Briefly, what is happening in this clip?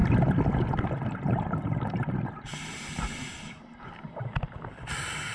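Scuba diver breathing through a regulator underwater.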